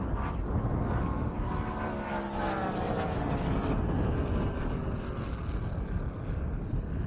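Home-made V4 220 cc four-stroke engine of a large radio-controlled model plane, running in flight and turning a three-blade propeller, its drone heard through heavy wind noise on the microphone. The engine's pitch sinks slowly from about one and a half to four and a half seconds in.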